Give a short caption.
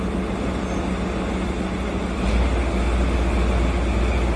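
A train of passenger coaches rolling in alongside a platform and braking.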